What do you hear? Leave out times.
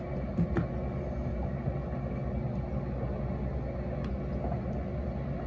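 GE Imagination 10 kg top-load washing machine draining its wash water.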